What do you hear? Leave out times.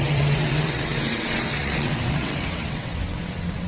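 Road traffic with the steady low rumble of heavy vehicle engines running.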